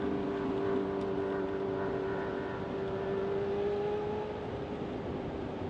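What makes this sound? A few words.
vehicle engine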